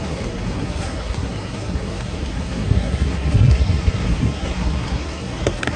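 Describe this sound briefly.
Steady rain falling on a wet city street, an even hiss.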